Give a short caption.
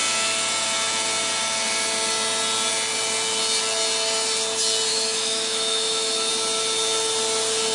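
QMB620AT four-sided planer running and planing wood boards: a steady, loud whine from the spinning cutter heads, with several held tones over a rough cutting noise.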